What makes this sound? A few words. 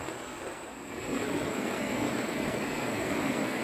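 rain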